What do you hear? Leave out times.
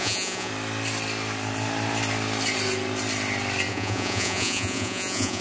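Petrol brush cutter engine running steadily, its pitch wavering, as the blade cuts through grass and brush.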